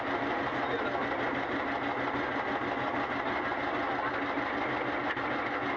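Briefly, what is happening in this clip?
Boat engine running steadily, holding an even pitch and loudness throughout.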